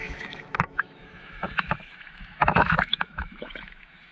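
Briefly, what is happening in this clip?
Water splashing and sloshing around a camera bobbing at the surface after coming up from underwater.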